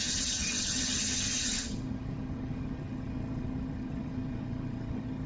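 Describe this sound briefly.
KD-G030 ionizing air gun (static eliminator) blowing compressed air at 0.2 MPa.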